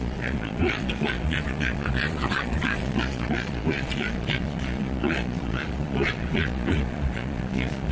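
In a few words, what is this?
dog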